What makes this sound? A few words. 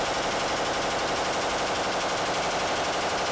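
machine gun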